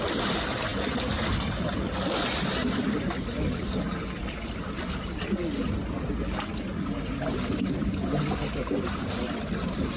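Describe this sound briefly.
Water splashing as a man swims through a cold plunge pool.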